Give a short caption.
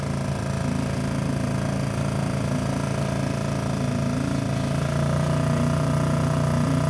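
Small outboard motor running steadily under way, pushing an inflatable boat whose bow compartment and floor have been let down.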